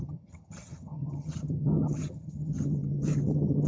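People's voices calling out over a steady low rumble, which grows louder about one and a half seconds in.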